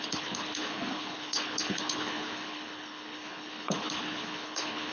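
Scattered clicks of a computer mouse and keyboard, about a dozen, some in quick clusters, over a faint steady hum.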